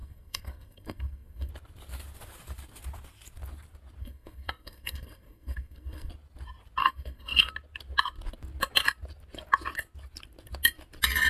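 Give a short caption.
Close-miked eating of instant noodles in soup: slurps and chewing, with scattered clinks of a metal spoon and fork against a ceramic bowl. A steady low rumble lies underneath.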